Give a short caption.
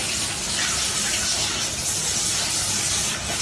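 Celery and shredded chicken cooking in broth in a stainless frying pan over a gas flame: a steady sizzling hiss.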